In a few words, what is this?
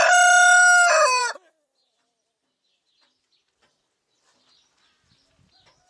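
rooster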